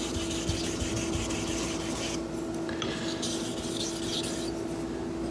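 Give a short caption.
A laminated straight razor stroked back and forth on a wet 1,000-grit sharpening stone with slurry, a continuous scratchy rasping broken by three brief pauses. This is the bevel being set on the coarse stone. A faint steady hum runs underneath.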